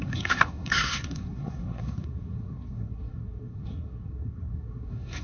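Handling and movement noise: a couple of short crunching rustles about half a second in and two light clicks near the end, over a steady low rumble.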